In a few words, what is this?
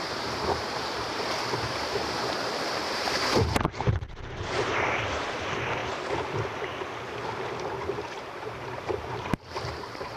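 river rapids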